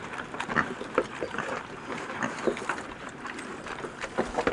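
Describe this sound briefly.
Small pigs eating together from a trough.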